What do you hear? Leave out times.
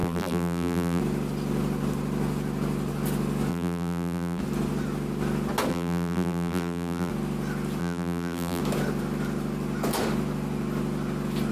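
1.6-litre Mazda Miata inline-four idling just after a cold start, through a Flowmaster DBX muffler.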